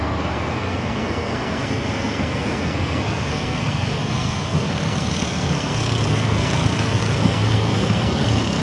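Steady motor vehicle engine hum and traffic noise, growing a little louder in the second half.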